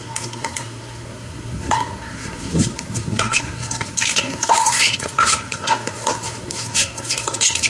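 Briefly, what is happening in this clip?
Pickleball rally.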